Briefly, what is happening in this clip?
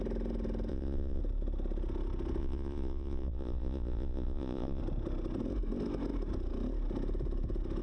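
Dirt bike engine running as the bike rides slowly along a wet, muddy trail.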